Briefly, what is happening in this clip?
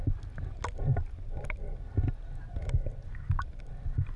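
Underwater sound heard through a GoPro's sealed waterproof housing. Muffled water movement and sloshing make a low rumble, with frequent sharp, irregular clicks and crackles.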